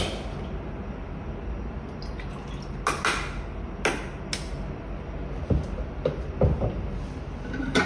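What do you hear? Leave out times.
Handling sounds from making an iced latte.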